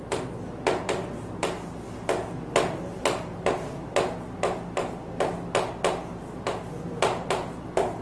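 Chalk tapping and clicking against a chalkboard as words are written stroke by stroke: an irregular series of sharp taps, about two or three a second.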